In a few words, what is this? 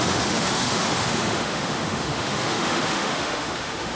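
ocean waves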